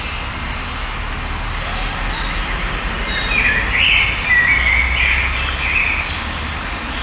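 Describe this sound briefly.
Woodland birds singing in short, scattered phrases over a steady low rumble.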